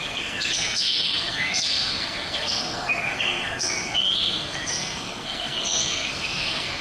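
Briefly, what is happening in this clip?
Birdsong ambience: many small birds chirping over a faint steady hiss.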